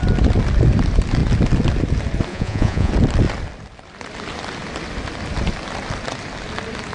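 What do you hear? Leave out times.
Steady rain falling on wet paving and sand, with small waves breaking on the shore.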